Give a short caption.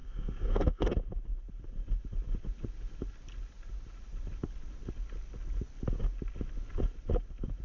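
Steady low rumble with frequent knocks and rattles as an e-bike rolls over a rough dirt and rock track, the bumps jolting through the bike and camera.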